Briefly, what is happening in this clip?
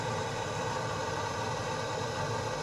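Hand-held propane torch burning with a steady, even rushing flame, aimed up into a wood cook stove's firebox to pre-warm the cold flue and get the draft going.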